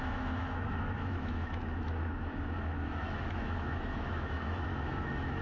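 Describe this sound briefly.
Factory Stock dirt-track race car's engine running hard at racing speed, heard from inside the cockpit. Its pitch rises and falls as the throttle goes on and off around the oval.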